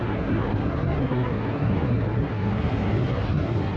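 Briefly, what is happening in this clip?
A small dog digging in loose soil with its front paws: a steady, dense scraping rustle of earth being clawed out of a hole.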